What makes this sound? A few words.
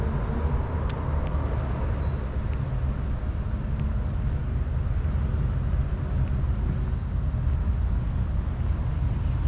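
bird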